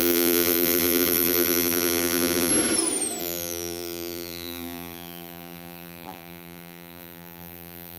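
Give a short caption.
K-60G model jet turbine running at high speed, around 160,000 rpm, its whine shifting in pitch as the throttle is moved.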